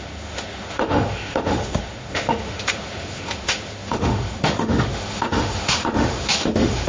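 Irregular sharp knocks of a butcher's knife and cleaver striking a wooden log chopping block while cutting goat ribs. The knocks come more often in the second half.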